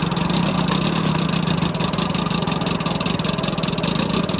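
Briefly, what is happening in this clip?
5-inch gauge Polly Trojan miniature coal-fired steam locomotive, fitted with a Kordina exhaust, running steadily with a train of coaches: its exhaust beats and wheels rolling on the rails.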